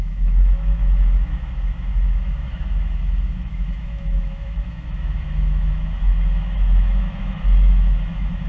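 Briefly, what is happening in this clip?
A car driving, its engine and road noise a steady low rumble heard from inside the cabin.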